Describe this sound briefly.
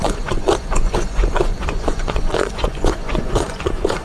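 A person chewing a mouthful of chewy, wide Chinese glass noodles in spicy sauce, a dense, irregular run of short wet mouth smacks and clicks.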